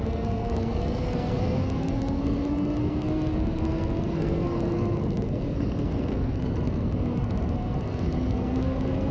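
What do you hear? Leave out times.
Legends race cars running on the track as heard from the grandstand.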